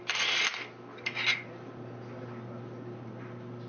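Cordless impact driver on a long socket extension giving a last short burst of hammering on a steering-box mounting bolt. A second later comes light metallic clinking as the socket and extension are handled, then a low steady hum.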